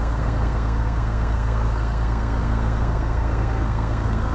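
Piper Archer's four-cylinder Lycoming O-360 engine and propeller running steadily at low power while the plane taxis, a constant low drone.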